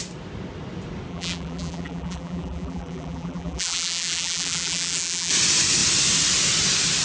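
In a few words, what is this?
paint spray gun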